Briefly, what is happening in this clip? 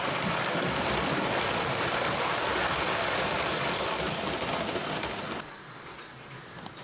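Hornby 00 gauge Battle of Britain class 4-6-2 model locomotive and its six coaches running on the layout track: a steady rushing rattle of wheels on rail.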